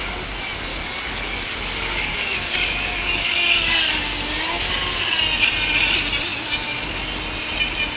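Atomik Barbwire radio-controlled boat running fast on open water: a high electric-motor whine with water spray that swells louder twice as the boat sweeps past.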